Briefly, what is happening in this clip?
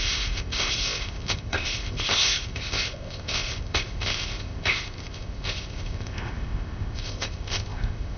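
Crushed potato chips crunching and rustling as chicken strips are pressed and turned in them with tongs, with occasional sharp clicks of the tongs against the dish.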